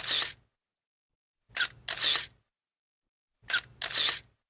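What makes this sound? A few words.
camera shutter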